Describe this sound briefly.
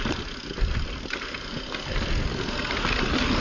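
Mountain bike riding over a dirt trail: steady wind rumble on the microphone with tyre noise and scattered knocks and rattles from the bike over bumps.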